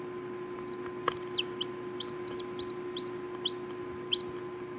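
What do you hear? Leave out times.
Chick peeping from inside a pipped egg.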